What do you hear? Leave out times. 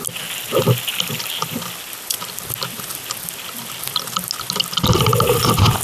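Underwater water noise around a camera mounted on a speargun: rushing and bubbling as a freediver moves through the water, with scattered small clicks and knocks.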